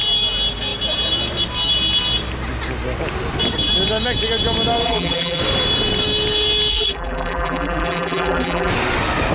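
A large tractor's diesel engine running as it pulls a float past, with a shrill, steady, whistle-like tone that sounds on and off and a horn toot about six seconds in. Shouts and voices from the crowd are heard over it.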